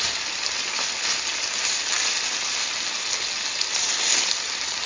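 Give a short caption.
Chicken tocino sizzling in vegetable oil in a nonstick frying pan, with scattered sharp pops of spattering oil, and a wooden spatula stirring the pieces.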